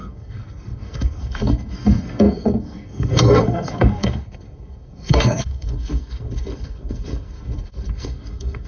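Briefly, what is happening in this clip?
Hands and tools working on copper water pipes under a bath.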